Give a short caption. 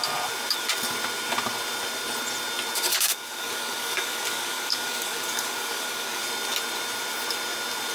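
Handling noise on a pine medicine cabinet: a few sharp knocks and clicks as things are moved against its wooden shelves.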